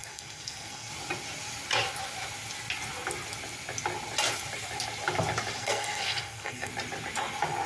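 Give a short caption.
Hot oil sizzling and crackling in a frying pan as whole peeled boiled eggs fry, with sharp clicks and pops now and then.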